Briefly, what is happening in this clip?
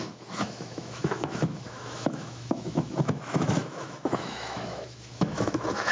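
A cardboard box being opened by hand: scraping and rustling of the packing tape and cardboard flaps, with many small knocks and clicks, over a steady low hum.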